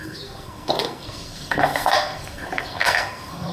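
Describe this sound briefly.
Hand-pulled string mini chopper chopping onion pieces.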